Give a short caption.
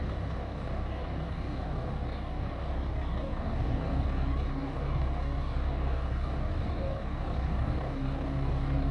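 Diesel engine of a 2000 Mack RB dump truck running steadily to drive the hoist as the dump bed is raised.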